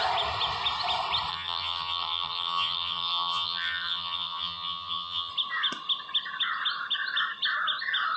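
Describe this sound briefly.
Birds singing: a fast, even run of high chirps.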